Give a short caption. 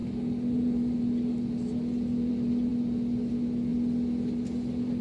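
Inside the cabin of an Airbus A320neo on the ground: its CFM LEAP-1A turbofans running at idle, a steady drone with a couple of low steady tones over a rumble.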